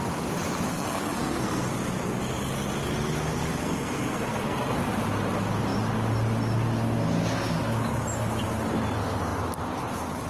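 A PAZ-32054 bus engine running slowly as the bus draws up alongside and stands at the stop, over the noise of passing road traffic. Its low hum is strongest about halfway through.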